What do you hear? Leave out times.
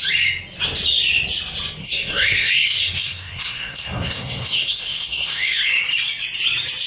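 A flock of cockatiels chirping and calling without pause, many short calls and quick downward whistles overlapping one another.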